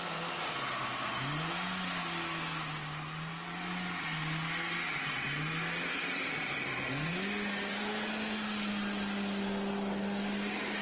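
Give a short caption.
Riding lawn mower powered by a Rotax snowmobile engine, revved up and down repeatedly.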